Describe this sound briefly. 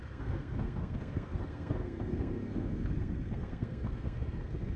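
Barton Volcano 50cc moped engine running at riding speed on a rough gravel road, mixed with wind buffeting the microphone.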